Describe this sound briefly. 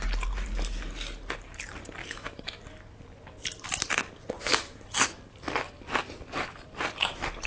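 Close-miked chewing and mouth sounds of a person eating spicy khichdi by hand, a dense, irregular run of sharp wet clicks and smacks.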